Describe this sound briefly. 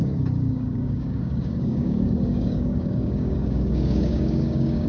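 Inside a moving car.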